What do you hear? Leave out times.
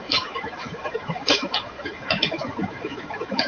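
Chalk tapping on a chalkboard while writing: about ten faint, short clicks at irregular intervals.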